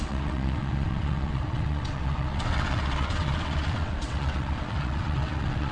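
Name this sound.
diesel locomotive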